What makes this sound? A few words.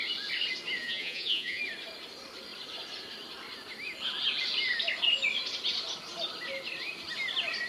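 birds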